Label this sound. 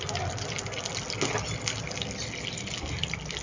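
sizzling ghee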